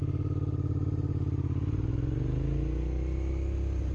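Motorcycle engine pulling away and accelerating, its pitch climbing steadily, then dropping abruptly near the end as it shifts up a gear.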